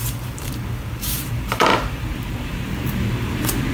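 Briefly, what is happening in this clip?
A kitchen knife cuts and peels saba bananas on a wooden cutting board: rustling and tearing of banana peel, with a few sharp knocks of the blade on the board.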